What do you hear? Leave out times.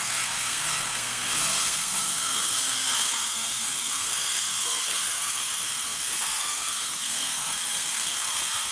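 Circular saw cutting through a vinyl-tiled wooden floor, with a Ridgid shop vacuum running on a hose hooked to the saw's dust port. The noise is loud and steady.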